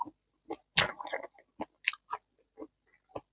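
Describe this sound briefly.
A person chewing crunchy raw vegetables and green papaya salad, with irregular crunches and wet mouth smacks.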